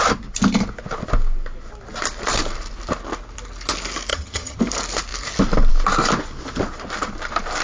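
Plastic shrink-wrap being torn and crinkled off a sealed box of trading cards: irregular crackling with louder rips about two and a half seconds in and around six seconds in.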